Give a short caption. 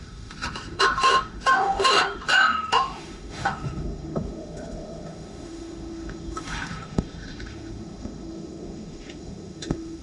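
A thermos flask being opened and coffee poured into its metal cup.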